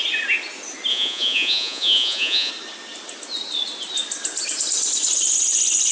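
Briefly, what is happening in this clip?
Small songbirds chirping and twittering in quick, high overlapping notes, with a few brief lulls.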